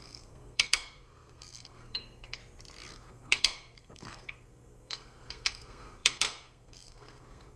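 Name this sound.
ratchet wrench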